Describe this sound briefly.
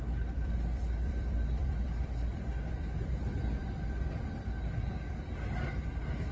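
JR East E217 series electric train running steadily, heard from inside its Green car: a continuous rumble of wheels on the rails, with a few faint steady tones above it.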